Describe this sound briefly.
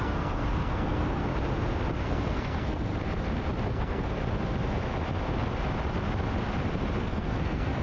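Heavy, steady wind rush buffeting the camera microphone on a motorcycle at freeway speed. Underneath it is the drone of the 2017 Triumph Tiger 800 XCA's inline-three engine and tyre noise.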